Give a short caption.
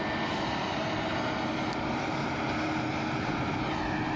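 John Deere 7530 tractor's engine running steadily under load as it pulls a cultivator through the soil.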